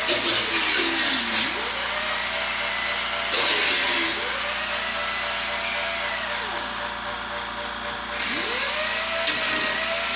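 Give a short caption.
Small handheld disc sander grinding down the fiberglass leading edge of a kitplane's horizontal tail. Its motor whine dips in pitch and climbs back again and again as the disc is pressed onto and eased off the skin, over a steady gritty hiss.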